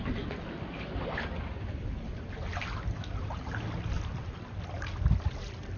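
Sea kayak paddling: splashes and drips from the paddle blade about every second or so, over a steady low rumble.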